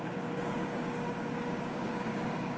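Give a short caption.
Kohler (Lombardini KDW2204T) four-cylinder turbodiesel on a 28 kW generator set starting up.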